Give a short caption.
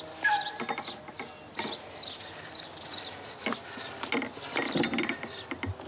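Rattling, clicking and knocking of a small round table with a metal frame as it is picked up, carried and set down.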